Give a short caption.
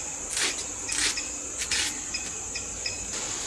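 Red onions being sliced by hand with a knife.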